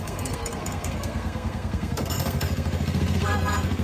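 A vehicle engine running close by, its low, even pulsing getting steadily louder.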